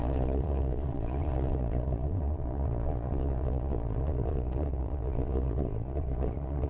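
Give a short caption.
Loud, steady wind rush on the microphone of a racing bicycle's action camera moving at about 33 mph, a deep rumble with no breaks.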